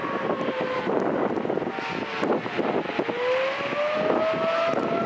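Federal Signal 2T22 outdoor warning siren winding down in pitch, then rising again from about three seconds in and levelling off near the end: the fall-and-rise of the attack signal. Heavy wind noise on the microphone.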